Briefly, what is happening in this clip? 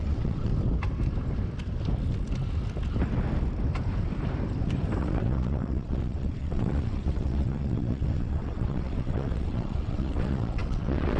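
Steady low rumble of wind buffeting the microphone of a camera on a moving bicycle, with a few faint clicks.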